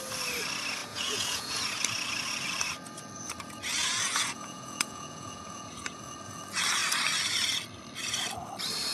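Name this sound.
RC excavator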